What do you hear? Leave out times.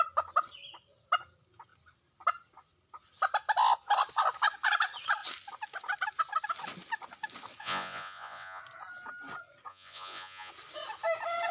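Ayam kate bantam chickens clucking in quick runs of short calls.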